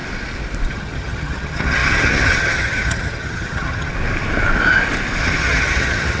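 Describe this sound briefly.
Water rushing and splashing against a Fanatic FreeWave 76 windsurf board as it sails through whitewater and chop, mixed with wind.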